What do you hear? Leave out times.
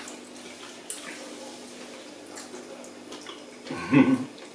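Close mouth sounds of eating oxtail stew by hand: wet smacking, sucking and chewing, made deliberately loud.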